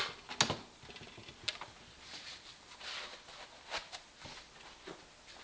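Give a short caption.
Handling clatter at a workbench: a few sharp clicks and knocks.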